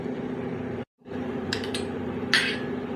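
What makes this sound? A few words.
spoon on griddle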